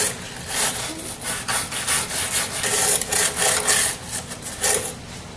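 Bristle brush scrubbing caked coffee grounds off the plastic walls inside an automatic coffee machine's brewing-unit compartment: quick, irregular scratchy strokes that stop about four and a half seconds in.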